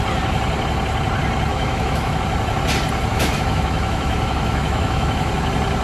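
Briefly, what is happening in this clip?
Diesel train engine running at a steady speed with a low, even drone.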